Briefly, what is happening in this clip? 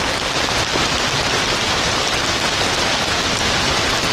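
Steady rain falling on forest foliage: an even, bright hiss dotted with many small drop ticks.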